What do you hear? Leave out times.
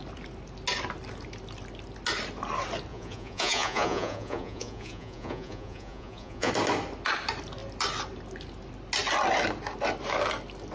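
Kitchen work sounds.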